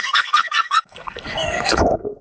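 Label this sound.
underwater water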